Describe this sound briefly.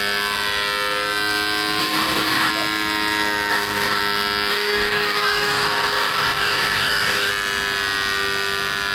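Electric motor and propeller of a radio-controlled model airplane in flight, giving a steady buzzing hum.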